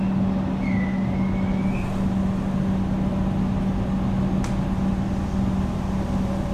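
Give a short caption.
Inside a Comeng electric suburban train carriage.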